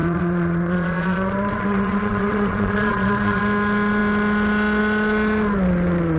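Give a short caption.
A 125cc two-stroke TaG kart engine at racing speed, heard onboard.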